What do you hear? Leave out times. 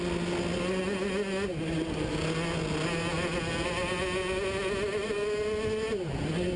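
Racing kart engine heard on board at racing speed, its pitch rising under acceleration and falling as the driver lifts for corners, with a few abrupt jumps in pitch.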